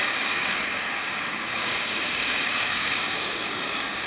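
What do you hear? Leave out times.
Small gas turbine engine of a radio-controlled model helicopter running at flight power: a steady high whine over a strong hiss, with the rotor whooshing as it hovers low.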